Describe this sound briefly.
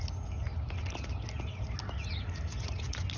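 Eastern gray squirrel eating a grape close by: scattered small clicks and taps of nibbling and paws on a plastic cover, over a steady low outdoor rumble.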